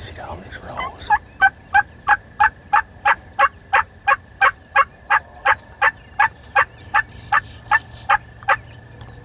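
Wild turkey yelping: a long, evenly spaced run of about twenty loud yelps, about three a second, that starts just over a second in and stops near the end.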